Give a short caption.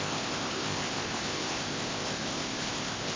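Small mountain-stream waterfall cascading over rocks.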